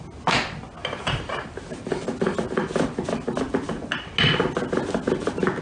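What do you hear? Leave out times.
Wooden rolling pin rolling pasta dough flat on a benchtop: a soft, uneven rumble of rolling, broken by five sharp knocks of wood on the counter.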